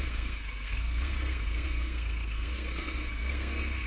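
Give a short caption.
Dirt bike engine running while riding a rocky trail, pitch rising and falling with the throttle. A few sharp clattering knocks come from the bike over rocks.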